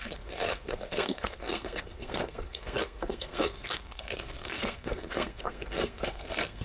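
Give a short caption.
Close-miked eating: a person biting and chewing crunchy food, a dense run of crisp crunches with a few louder bites.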